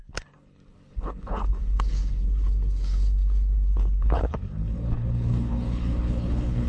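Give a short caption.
Jet ski engine running under way, its pitch rising and falling with the throttle, over heavy wind buffeting on the microphone and rushing spray, with scattered knocks and scrapes from the camera being handled.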